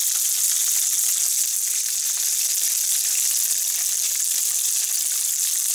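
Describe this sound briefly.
Panko-breaded pieces deep-frying in hot oil in a frying pan: a steady sizzle with fine crackling from the bubbling oil.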